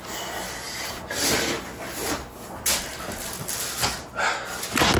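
Cardboard boxes and packing material being handled: scattered rustling, soft knocks and a sharp click about three seconds in. About five seconds in, a sudden run of loud thumps starts.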